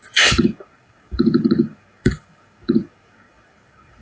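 A woman's short sharp puff of breath, then a brief low vocal murmur, a single soft click and one more short vocal sound.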